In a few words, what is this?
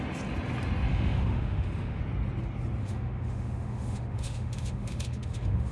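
brake pads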